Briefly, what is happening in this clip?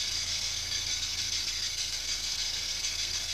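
P-SB7 spirit box sweeping through radio stations: steady static hiss over a low hum.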